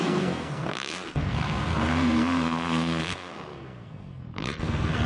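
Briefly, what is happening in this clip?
Motocross dirt bike engines revving hard on a dirt track, the note climbing and dropping again and again through throttle and gear changes, with a few abrupt jumps in loudness.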